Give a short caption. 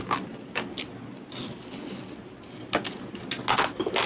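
Dry, uncooked basmati rice poured from its packet into a wooden bowl with a hissing rush of grains.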